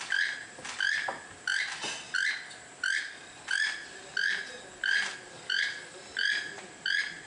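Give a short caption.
Keel-billed toucan calling.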